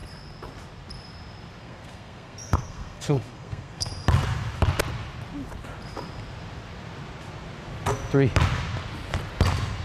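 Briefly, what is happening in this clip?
A basketball bouncing and being caught on a hardwood gym floor during a catch-and-shoot drill.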